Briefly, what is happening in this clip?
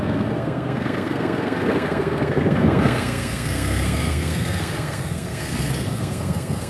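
Motorbike engine running at low speed through a crowded narrow street, with other motorbikes and street noise around.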